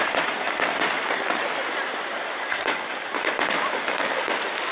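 Aerial firework shells bursting in quick, irregular succession: sharp bangs and cracks, thickest near the start and again in the second half, with a short lull in between.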